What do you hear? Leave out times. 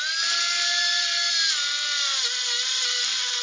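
Corded angle grinder clamped in a wooden jig, grinding the round end of a steel bolt square.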